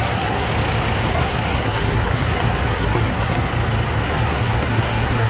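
Diesel tractor engine running steadily, a low even hum.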